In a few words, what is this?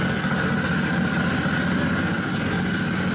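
car engine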